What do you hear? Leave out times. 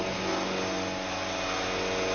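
Steady vehicle engine noise filling a ferry's enclosed car deck.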